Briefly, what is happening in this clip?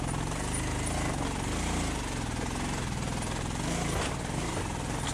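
A vehicle engine running steadily on the move.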